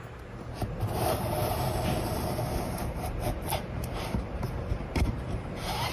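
Miniature shooting plane rubbing and scraping along the shooting board's aluminium track under the woodworker's hand, starting about half a second in. There are two short knocks, the louder a dull thump near the end.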